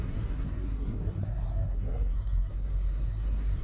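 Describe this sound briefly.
A vehicle's engine and road rumble heard from inside the cabin, running steadily in slow traffic.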